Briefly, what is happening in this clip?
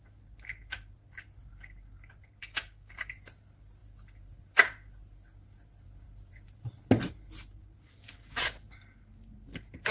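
Metal and plastic parts of a Makita 9237C polisher clicking and knocking against each other and the workbench as it is reassembled by hand, with several bursts of quick rattling clicks.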